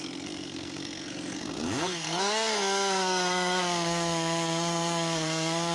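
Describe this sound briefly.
Husqvarna 560 XP two-stroke chainsaw revving down to idle.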